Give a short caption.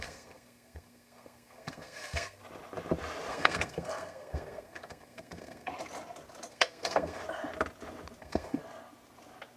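Handling noise of a handheld camera.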